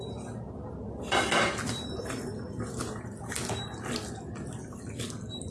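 Hands washing green chillies, garlic cloves and coriander in a plastic bowl of water: irregular small splashes and sloshing as the ingredients are stirred and rubbed. One louder splash or knock comes about a second in.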